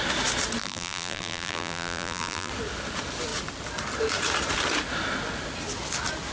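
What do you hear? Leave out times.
Paper pages of a printed Bible being turned by hand.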